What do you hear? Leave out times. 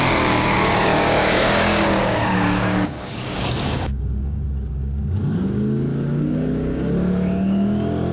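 Twin-turbo LS V8 of a fourth-generation Camaro Z28 running: it revs up in pitch several times.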